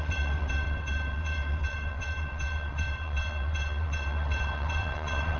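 Railroad grade-crossing bell starting to ring, an even clang about three times a second, over a steady low rumble: the crossing has been activated by an approaching train.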